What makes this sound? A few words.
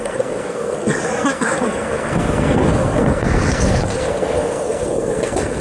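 longboard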